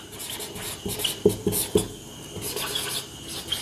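Whiteboard marker writing on a whiteboard: faint, irregular squeaks and scratches of short pen strokes.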